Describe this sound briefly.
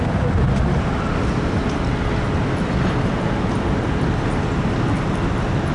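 Outdoor traffic noise: a steady low rumble with no clear events.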